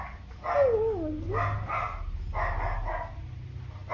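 A dog barking several times in short separate barks, with a wavering, falling whine about a second in.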